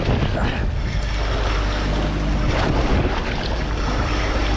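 Wind buffeting the microphone and sea washing against the boat's hull, over a steady low machinery hum from the vessel.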